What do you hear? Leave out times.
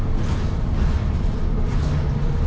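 Inside a moving city transit bus: steady engine and road drone with small rattles and clicks from the cabin.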